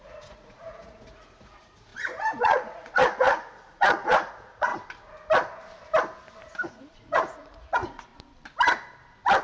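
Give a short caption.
German shepherd dog barking at a helper in a blind, a hold-and-bark.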